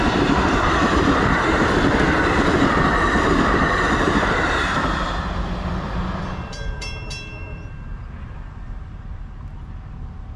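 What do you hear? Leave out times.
NJ Transit passenger train horns and passing trains.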